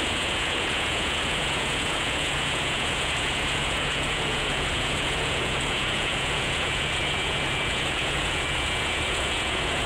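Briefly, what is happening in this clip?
Plasser & Theurer SSP 2005 SW ballast regulator working along the track at close range. Its engine hums low beneath a loud, steady din from the plough blades and the rotating sweeper brush moving ballast stones.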